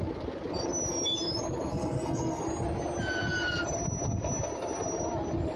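Tractor engine running steadily, with high-pitched metallic squeals coming and going over it from about half a second in until near the end.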